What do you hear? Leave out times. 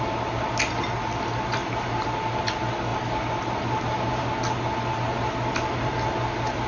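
Electric fan running with a steady hum, over which come scattered sharp clicks and crunches of someone eating hard-shell tacos and touching a fork to the board.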